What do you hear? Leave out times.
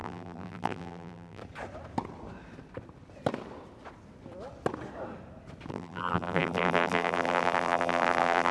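Tennis crowd applauding and cheering in four long bursts after points, the first with shouts from the stands. In the quieter gaps between, sharp pops of a tennis ball struck by racquets and bouncing on the grass court during rallies.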